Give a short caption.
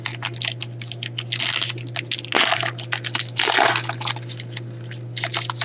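Foil trading-card pack wrappers crinkling and tearing as they are ripped open by hand, a dense run of sharp crackles.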